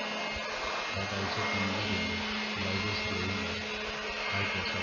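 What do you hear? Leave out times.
Handheld electric air blower running steadily, a rush of air over a steady motor hum, blowing water droplets off the washed coils and fins of a window AC unit to dry it.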